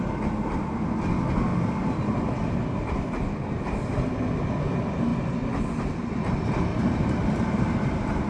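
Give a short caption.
Czech Railways class 460 electric multiple unit passing close by, its wheels rumbling and clacking on the rails under a steady whine.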